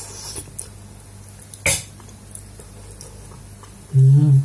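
A man eating a spoonful of hot stew: a short breathy slurp, a sharp click of the spoon about two seconds in, then a drawn-out voiced 'mmm' near the end.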